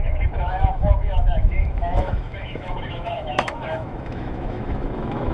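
Wind rumbling on the microphone, with distant voices over it and a sharp click a little after halfway.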